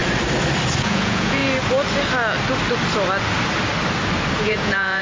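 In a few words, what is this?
ambient noise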